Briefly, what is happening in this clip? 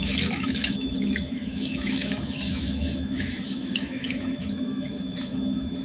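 Dissolved tequesquite water poured from a plastic bowl into a pot of water holding corn cobs, trickling and splashing.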